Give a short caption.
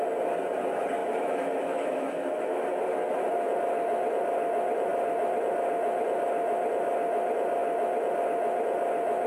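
Diesel engine sound from a model locomotive's MTH Protosound 2 sound board, idling steadily through its small speaker.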